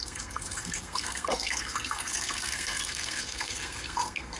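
Water poured in a steady stream from a glass measuring cup into a nonstick wok, splashing as it fills the pan.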